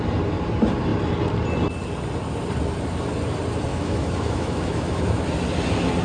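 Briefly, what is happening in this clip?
Rotating drum grinding machine running steadily, a constant motor hum under a grinding hiss, with a few brief louder hisses as the clamped fork blanks meet the drum.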